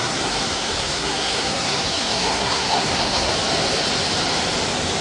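Steady rushing ambience of an aquarium hall, with faint distant voices.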